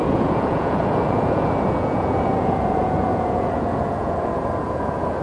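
Honda NT700V Deauville motorcycle riding along, its V-twin engine under heavy wind rush on a helmet-mounted microphone. The engine note drops gradually through the middle of the stretch as the bike eases off.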